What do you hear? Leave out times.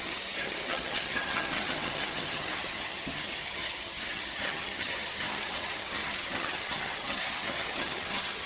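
Bulleid Battle of Britain class 4-6-2 locomotive 34067 Tangmere getting under way, its exhaust beats coming over a steady hiss of steam from the open cylinder cocks.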